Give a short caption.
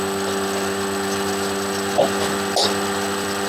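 Steady low electrical hum in the recording.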